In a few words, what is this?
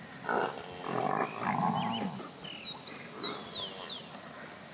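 water buffalo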